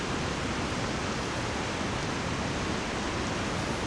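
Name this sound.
river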